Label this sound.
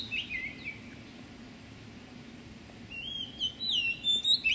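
bird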